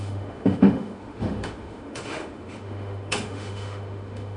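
Cooking utensils knocking and scraping in an iron kadai of thick pea curry, as a ladle and a wooden masher stir and mash the peas against the pan: a few separate knocks, loudest about a second in and again a little after three seconds.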